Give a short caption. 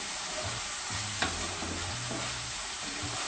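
Tomatoes and garlic sizzling in butter in a skillet on a gas burner while a wooden spatula stirs them. The sizzle is a steady hiss.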